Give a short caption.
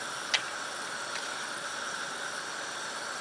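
Linseed oil at about 240 °C bubbling in a glass beaker over a gas burner: a steady hiss.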